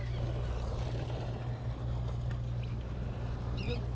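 Fishing boat's engine running with a steady low hum, under a wash of water and wind noise.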